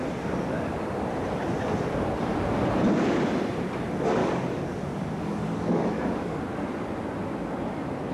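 Railway station ambience: a steady rushing noise with a faint low hum, with brief louder swells about three, four and five and a half seconds in.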